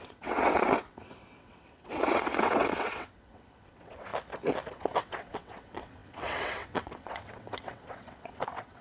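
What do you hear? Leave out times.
A microphone being handled as it is taken off.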